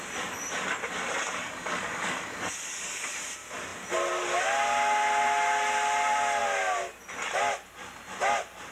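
Steam whistle of a K-36 narrow-gauge steam locomotive, heard from inside the cab: about three and a half seconds in, one long blast slides up in pitch as it opens and holds for about three seconds, followed by three short toots. Under it the locomotive's steady hiss of steam and running noise continues.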